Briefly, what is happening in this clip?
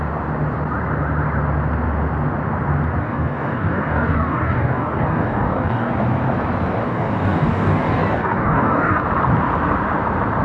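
Street traffic noise: a steady rush of passing vehicles, with a low engine rumble that drops out and comes back a few times.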